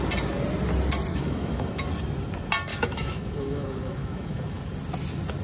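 Buttered kulchas sizzling on a large flat street-stall griddle (tawa), with a few sharp knocks and taps of brush and hands against the griddle, the loudest cluster about two and a half seconds in.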